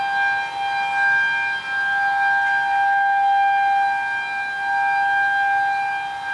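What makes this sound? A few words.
civil defense siren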